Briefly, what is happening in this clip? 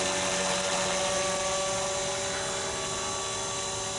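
RC model helicopter's motor and rotor spooling up.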